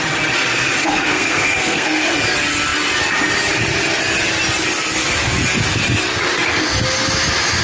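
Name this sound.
angle grinder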